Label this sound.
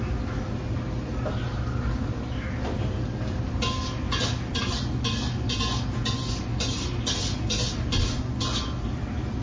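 wok spatula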